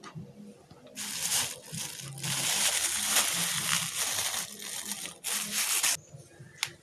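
Plastic bags crinkling and rustling as they are handled, in several bursts of a second or more from about a second in until about six seconds in.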